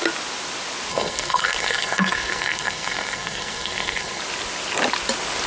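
Tea poured from a thermos into its steel cup: a faint trickle, with a few small clicks and one sharper click about two seconds in.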